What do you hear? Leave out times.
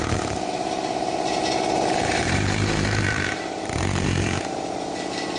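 Handheld power chisel hammering into soft white stone: a rapid, steady buzzing rattle that stops and starts again in short bursts several times as the bit cuts away chips.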